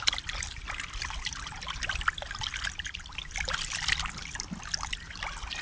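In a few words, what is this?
catfish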